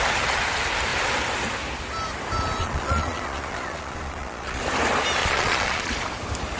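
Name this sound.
ocean waves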